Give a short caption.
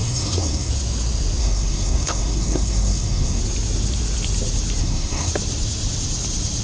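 Steady, high-pitched chorus of insects in the summer shoreline trees.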